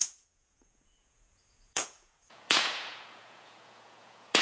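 Bottle rockets going off: four sharp bangs spread over a few seconds, the last two with long fading tails.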